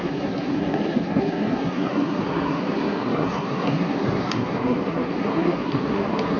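Steady rush of a shallow, rocky river flowing over cobbles, with a few faint clicks.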